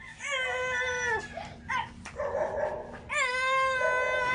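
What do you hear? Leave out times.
A child's drawn-out whining, strained vocal sounds: long held notes that bend downward at their ends, two long ones with shorter whimpers between, as she strains to pull a heavy case.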